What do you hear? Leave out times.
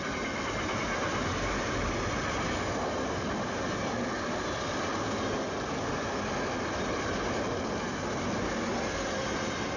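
Freight train of pressurised gas tank wagons hauled by an electric locomotive rolling past, a steady rail noise with high squealing tones from the wheels.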